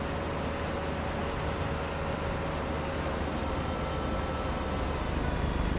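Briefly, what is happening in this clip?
Tractor engine running under load, driving a PTO-powered Farm King snowblower that is cutting into deep snow and throwing it. A steady rumble with a whine that wavers slightly in pitch.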